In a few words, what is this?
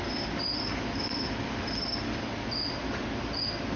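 cricket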